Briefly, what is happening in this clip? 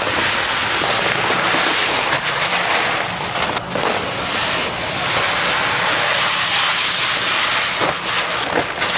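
Dry rice grains pouring from paper sacks into a large stainless steel tank.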